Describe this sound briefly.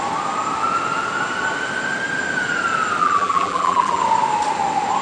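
An emergency vehicle's siren wailing.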